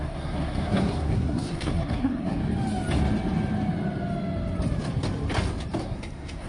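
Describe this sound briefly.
Automated side-loader garbage truck working its mechanical arm: the diesel engine revs up and down with a whine that rises and falls several times as the hydraulic arm grabs, lifts and tips the plastic recycling bins, with scattered knocks.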